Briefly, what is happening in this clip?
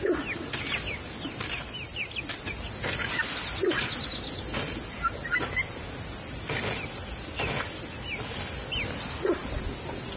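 A steady, high-pitched chorus of insects, with scattered short bird chirps and occasional knocks and clicks.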